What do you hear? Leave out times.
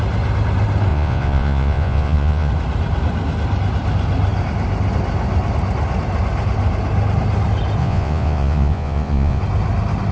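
Mahindra combine harvester's diesel engine running steadily with a low, even drone as the machine moves into the standing wheat.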